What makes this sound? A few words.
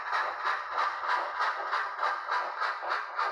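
model train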